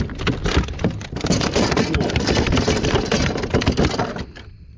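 A freshly landed fluke flopping on the plastic deck of a kayak: rapid irregular slapping and crackling that stops suddenly near the end.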